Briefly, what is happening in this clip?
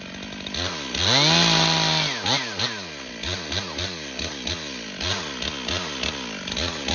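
Chainsaw cutting a deep face notch into a dead snag. It runs at full throttle, drops back and revs up again several times.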